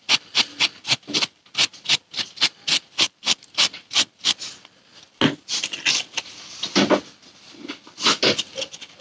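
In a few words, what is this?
brush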